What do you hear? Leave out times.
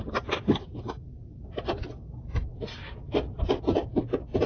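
Cardboard jigsaw puzzle pieces being handled on a table: irregular light clicks and scrapes as pieces are picked up, slid and set down.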